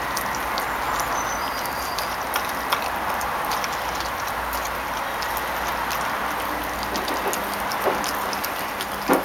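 Yellow Labrador puppy chewing and gnawing a raw chicken leg: scattered short clicks and crunches from teeth on bone, the loudest a little before the end, over a steady low background hum.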